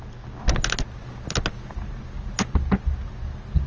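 Scattered sharp clicks from computer keys or buttons: a quick run of about four about a second in, a pair shortly after, then a few single taps.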